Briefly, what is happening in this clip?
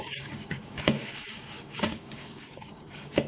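Hands pressing and kneading risen yeast dough in a plastic mixing bowl.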